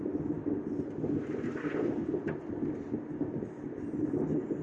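Road and tyre rumble inside a car's cabin while driving on a rough, patched road, with one short faint click about two and a half seconds in.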